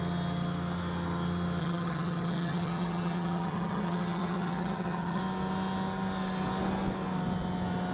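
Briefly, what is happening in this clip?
Polaris Widetrak snowmobile's 500 cc two-stroke engine running steadily under way.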